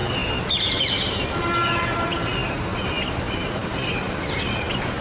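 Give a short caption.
Small birds chirping and twittering over a steady low background rumble.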